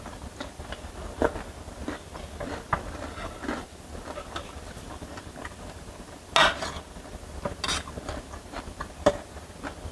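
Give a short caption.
Close-up eating sounds: a spoon and fork clinking and scraping in a stainless-steel tray of instant noodles.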